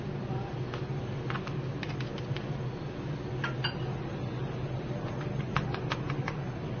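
A metal spoon spreading ketchup over a paratha, making faint scattered light clicks against a steady background hum and high whine. A louder high hiss joins about three and a half seconds in.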